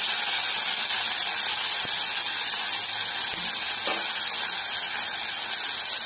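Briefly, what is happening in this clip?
Onions, tomatoes and turmeric sizzling steadily as they sauté in oil in an aluminium pressure cooker, with a metal ladle stirring and scraping against the pot.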